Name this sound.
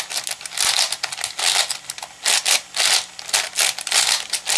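puzzle cube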